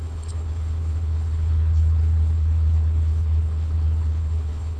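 A low steady hum that swells slightly in the middle, with two faint light clicks as small ferrite transformer cores are handled.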